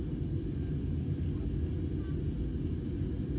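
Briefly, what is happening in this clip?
Steady low roar inside the cabin of a Frontier Airbus A320neo in climb, from its CFM LEAP-1A engines and the airflow past the fuselage.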